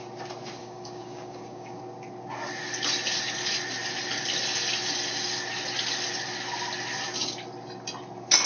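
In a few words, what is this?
faucet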